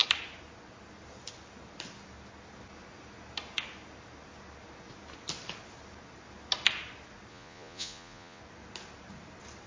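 Snooker shots being played: the sharp clicks of a cue tip striking the cue ball and the cue ball striking object balls. They come as a string of clicks, often in quick pairs, every second or two.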